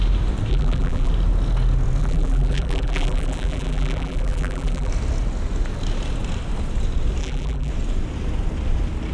Berlin: Vermessungspunkt Friedel- / Pflügerstraße - Klangvermessung Kreuzkölln ::: 15.06.2012 ::: 02:42
Berlin, Germany, 15 June 2012